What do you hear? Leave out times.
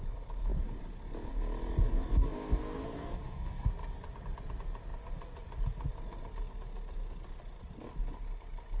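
KTM 300 XC-W two-stroke single-cylinder dirt bike engine revving up and down under way, with frequent low thumps and rattles from the bike over the rough trail.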